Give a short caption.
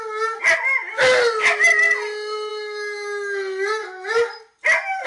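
Siberian husky howling in long drawn-out howls that waver in pitch.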